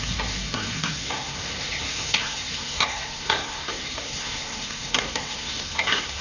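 Mussels and batter sizzling in oil on a large flat steel pan, while metal spatulas scrape and clank against the pan again and again, each strike ringing briefly.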